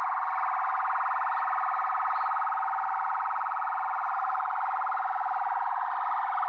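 Police vehicle siren sounding continuously, a steady high wail pulsing rapidly without breaks.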